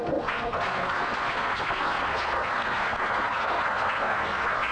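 Audience applauding: many hands clapping together, starting about half a second in and then steady.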